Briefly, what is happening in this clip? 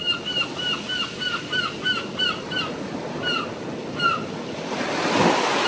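Waves washing ashore in slow swells.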